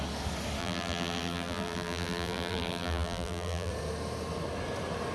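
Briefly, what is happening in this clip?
Range Rover L322's V8 engine running at low speed as the SUV crawls along a rough dirt trail, a steady low hum throughout.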